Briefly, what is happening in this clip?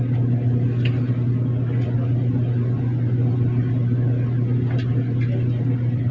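A steady low hum, unchanging throughout, with a few faint sharp clicks.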